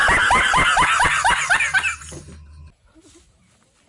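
A man's loud burst of laughter, about a dozen quick ha-ha pulses over two seconds, then fading away. It is a nervous laugh on touching an electric elephant fence that gives no shock.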